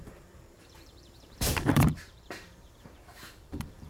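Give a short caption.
Scattered knocks and clunks.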